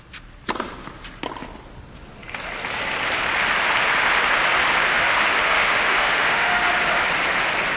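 Two tennis ball strikes on racket strings, under a second apart, then the stadium crowd breaks into sustained applause as the point is won.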